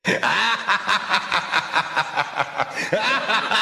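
Snickering laughter in quick short bursts, several a second, breaking in abruptly a quarter second in after total silence.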